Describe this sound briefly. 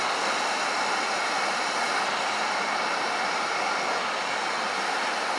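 Steady hiss of steam escaping from a standing steam locomotive.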